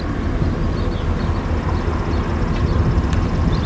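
Low rumble of a car approaching on the road, growing slowly louder. A short, high, rapid trill sounds at the start and again near the end.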